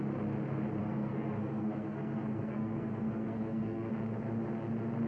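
Steady drone of propeller-driven fighter planes' piston engines in flight, an even hum with a few held low tones.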